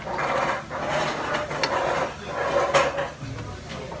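Metal spoons scraping and clinking on a griddle plate, stirring and scooping fried rice. There are a few sharp clinks, and it dies down near the end.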